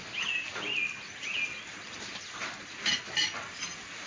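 A small bird chirps three times in quick succession, then tableware clinks twice a little after the middle, the second clink the loudest sound.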